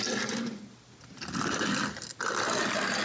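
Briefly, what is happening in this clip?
A toy die-cast car and a toy Lego locomotive pushed by hand across a wood-grain floor, their small wheels rolling and rattling in three stretches with short pauses between them.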